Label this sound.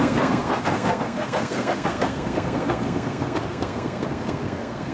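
steam locomotive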